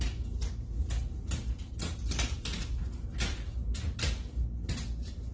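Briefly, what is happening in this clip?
Paper rustling and crinkling in many short, sharp strokes as a large wall-mural backing sheet is handled and pressed against the wall, over a low steady hum.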